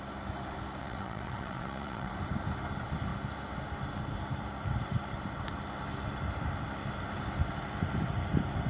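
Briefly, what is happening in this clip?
Kubota tractor's diesel engine running steadily under load as it works a flooded rice paddy, growing a little louder as it comes nearer.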